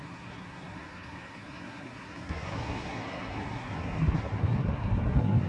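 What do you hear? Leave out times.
Heavy-haul semi truck and multi-axle oversize-load trailer carrying an aircraft fuselage: diesel engine and tyre rumble that builds as the rig comes closer. A louder, brighter road noise follows.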